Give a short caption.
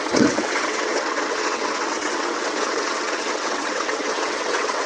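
Steady splashing rush of running water in a pool.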